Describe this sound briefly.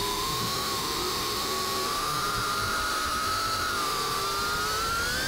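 GEPRC cinewhoop FPV drone's brushless motors and propellers whining close to the onboard microphone.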